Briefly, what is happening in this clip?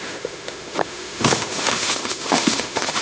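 Bubble wrap and plastic packaging crinkling in short, scattered bursts as hands handle bubble-wrapped parts in a box.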